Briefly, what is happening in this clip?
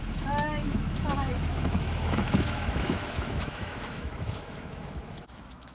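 School bus engine running with a low rumble under background voices of children.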